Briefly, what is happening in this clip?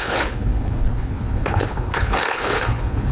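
Cordless electric screwdriver with a socket running in stretches, backing out the 8 mm screws of a plastic engine cover. It stops briefly between screws, with short scraping noises at the breaks.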